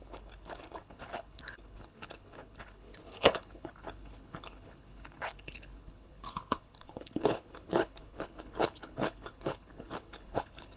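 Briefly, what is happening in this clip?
Close-miked eating of instant black bean noodles: noodles slurped into the mouth and chewed.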